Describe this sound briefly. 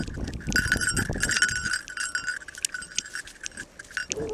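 Metal fittings on a running Doberman's collar and camera harness clinking and jingling in a quick, uneven rhythm.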